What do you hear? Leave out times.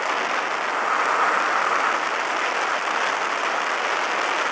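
Steady, even rush of airflow and engine heard from the seat of a motorized hang glider (trike) in flight.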